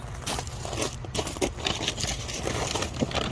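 Plastic bag crinkling and rustling on and off as it is handled, with a steady low rumble underneath.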